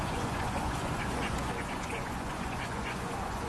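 Domestic ducks giving quiet, short quacks now and then while foraging in grass, over a low steady rumble.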